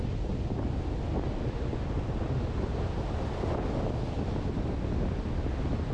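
Strong wind buffeting the microphone loudly and steadily, over surf breaking on the beach.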